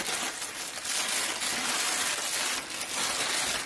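Thin plastic wrapping crinkling and rustling in irregular bursts as a dumbbell is pulled from its cardboard box and unwrapped.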